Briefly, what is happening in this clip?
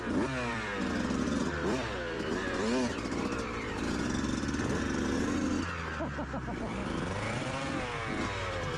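Two-stroke enduro motorcycle engines, a KTM 150 and a Yamaha YZ 125, running at low speed over rocky ground. The revs rise and fall in short blips, with steadier stretches in between.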